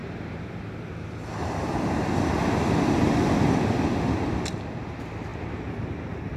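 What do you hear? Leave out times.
Ocean surf breaking and washing up on a pebble beach, a steady rush that swells and eases.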